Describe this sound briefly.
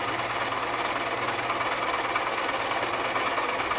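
Sewing machine running continuously at an even speed.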